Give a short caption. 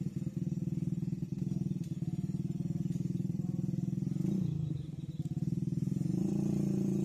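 Small motorcycle engine running under load as a cassava-hauling motorbike with loaded side panniers moves over rough field ground.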